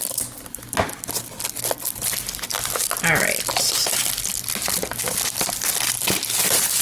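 Clear plastic shrink wrap crinkling and tearing as it is picked at and peeled off a cardboard blind box: a dense run of sharp crackles, loudest near the end.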